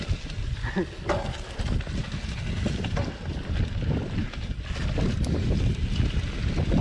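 Mountain bike riding fast down a dirt trail: wind rushing over the microphone, with tyres on the ground and the bike rattling and knocking over bumps. The noise dies down near the end as the bike slows.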